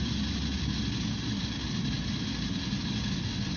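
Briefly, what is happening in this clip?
Airbus A319's jet engines idling steadily with the aircraft at a standstill: a constant high whine over a rushing, rumbling noise.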